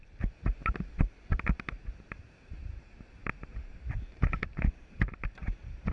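Kayak running down a rock slide: fast water rushing and splashing around the hull and paddle close to the microphone, with many sharp, irregular knocks and splashes.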